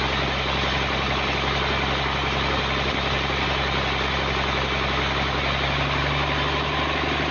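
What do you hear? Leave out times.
Large band sawmill running, its blade sawing a slab off a trembesi (rain tree) log: a steady machine drone with a low hum.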